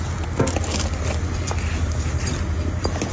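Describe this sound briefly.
Hand sanitizer gel being pumped from a pump bottle onto a tractor tire's bead and smeared along the rubber by hand, lubricating the bead for seating: a few small clicks and squishes.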